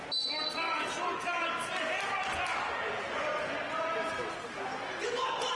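Overlapping voices of coaches and spectators calling out, echoing in a large gymnasium during wrestling matches. A brief high steady tone sounds about a third of a second in, and a dull thump about halfway through.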